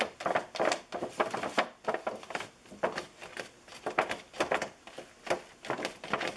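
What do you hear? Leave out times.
A cat pawing and scratching rapidly at a plastic sheet and the bottom of the door behind it.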